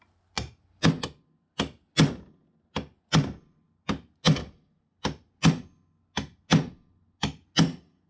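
Hammer striking a steel socket that rests on the outer race of a Ford 3G alternator bearing, driving the old bearing out of the aluminium housing. About sixteen sharp taps that come in pairs, roughly one pair a second, each with a short metallic ring.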